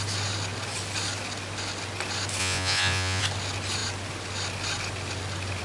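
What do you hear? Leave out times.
Pencil scratching on paper and wood as it traces around a template.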